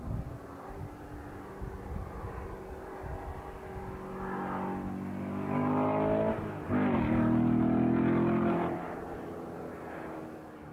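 Sports car engine accelerating on the road, its note climbing through the revs, with a short break about six and a half seconds in like a gear change. It is loudest just after the break, then fades away near the end.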